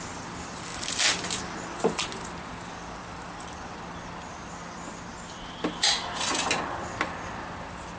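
A few sharp metal clicks and knocks, with a short scraping rattle about two-thirds of the way through, as a torque wrench and socket are fitted to the oil drain plug under the pressure washer's engine. A steady low hum runs underneath.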